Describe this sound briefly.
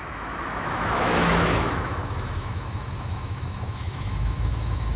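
A car going by.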